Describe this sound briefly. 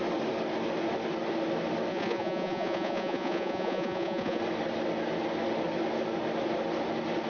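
Kitchen exhaust fan running: a steady, unchanging whir with a low hum under a hiss.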